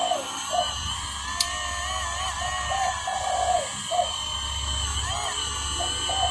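Hydraulic pump of a radio-controlled scale Kobelco SK200 excavator whining steadily. Its pitch wavers up and down as the boom and bucket move under load.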